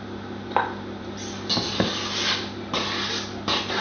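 A spoon stirring thick cookie dough in a stainless-steel stand-mixer bowl, with scraping and three sharp knocks of the spoon against the bowl's side.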